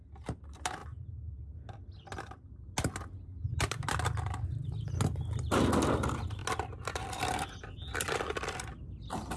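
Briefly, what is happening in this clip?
A claw hammer repeatedly striking the plastic housing of an X10 wireless camera kit's receiver on concrete.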